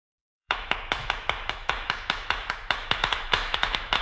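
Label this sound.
clicking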